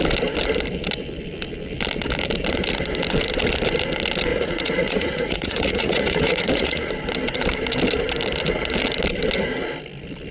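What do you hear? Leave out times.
Mountain bike ridden down a rough dirt trail: the bike and its suspension fork rattle and clatter over roots and rocks, with tyre noise on the dirt.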